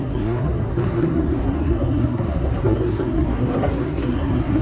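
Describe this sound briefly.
Steady low mechanical rumble and hum of an underground subway station's machinery, with the escalators running. It holds level throughout, with a few faint ticks.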